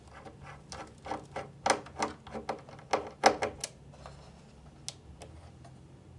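Cross-head screwdriver turning a small screw out of a PlayStation 5's SSD expansion bay: an irregular run of sharp little clicks and ticks for about four seconds, then one more click about five seconds in.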